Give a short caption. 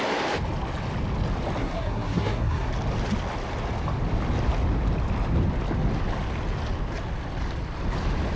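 Sea waves washing and splashing against the concrete tetrapods at the foot of a breakwater, with wind buffeting the microphone.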